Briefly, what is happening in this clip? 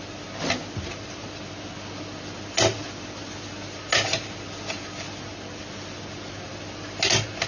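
Scattered sharp taps and knocks against a plywood cat bed as a cat paws at a dangling toy and the wood around it. They come irregularly.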